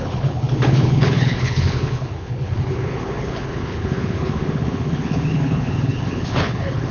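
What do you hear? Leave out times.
Motor scooter engine running steadily.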